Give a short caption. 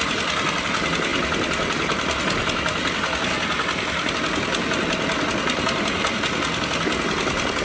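Kubota tractor's diesel engine running steadily while plowing.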